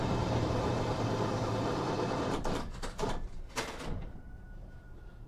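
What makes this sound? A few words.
electric winch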